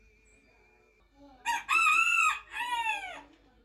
Sound effects > Animals
BIRDFowl-Samsung Galaxy Smartphone Rooster, Morning Crow, X3 Nicholas Judy TDC
A rooster crowing three times. Recorded at Hanover Pines Christmas Tree Farm.
crow, wake-up, rooster, cockerel